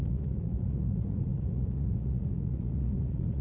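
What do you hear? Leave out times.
Jet airliner's engines at takeoff thrust heard from inside the cabin over the wing: a loud, steady low rumble through the takeoff roll and lift-off.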